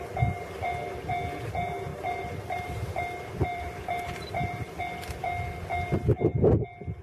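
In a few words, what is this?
steam whistle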